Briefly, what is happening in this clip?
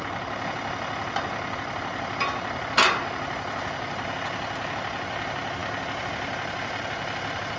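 Automated side-loader garbage truck's diesel engine idling steadily.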